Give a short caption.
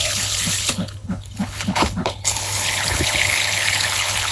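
Water from a hose nozzle on its shower setting pouring into the bottom reservoirs of self-watering plant pots.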